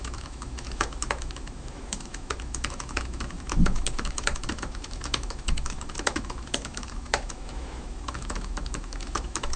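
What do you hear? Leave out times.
Typing on a computer keyboard: a continuous, irregular stream of key clicks.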